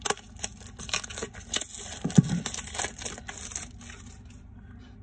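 Plastic shrink wrap crinkling and tearing as it is pulled off a small cardboard box, with a dull knock a little over two seconds in. The rustling dies down about four seconds in.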